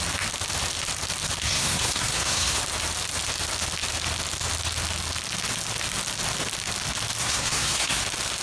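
Steady rain falling on garden foliage and surfaces, an even hiss with many sharp drop hits crackling through it.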